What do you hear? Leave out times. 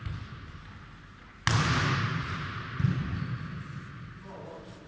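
A football being kicked and bouncing on a sports hall floor during a futnet rally: about a dozen sharp thuds at uneven intervals, each trailing a long echo.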